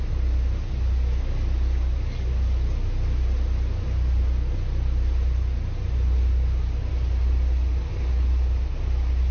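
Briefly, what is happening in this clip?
Tour cruise boat under way: a loud, steady low rumble from the engine and wind buffeting the microphone, over the rush of the churning wake.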